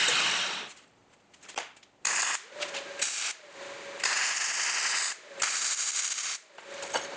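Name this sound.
welder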